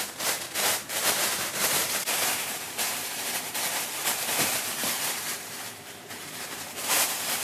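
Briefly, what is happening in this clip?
Thin plastic bags rustling and crinkling in uneven surges as cling-film-wrapped rolls are handled and slipped into them.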